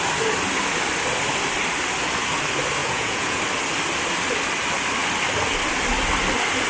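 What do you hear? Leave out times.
Steady rush of a mountain stream tumbling over rocks and small cascades.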